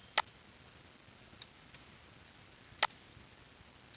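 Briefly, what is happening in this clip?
Computer mouse clicking.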